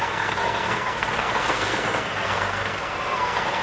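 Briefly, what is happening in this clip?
Caterpillar 3406 inline-six diesel of a 1998 Peterbilt 379 idling steadily, with a steady high whine over the engine note. A few brief clicks sound through it.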